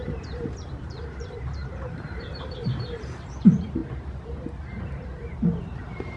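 Small birds chirping: a run of short downward chirps repeating about three times a second at the start, then a quick twitter of five short high notes about two and a half seconds in. A few dull low thumps, the loudest about three and a half seconds in.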